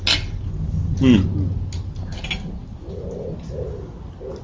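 A pigeon cooing in a soft, repeated phrase of low notes from about three seconds in. Near the start there are two sharp clicks, likely cutlery or plates, and a brief falling hum from a person about a second in.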